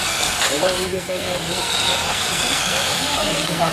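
Indistinct voices of several people over a steady mechanical whirr.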